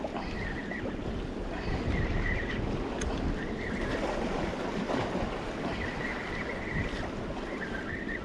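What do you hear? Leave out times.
Sea waves washing in with wind buffeting the microphone.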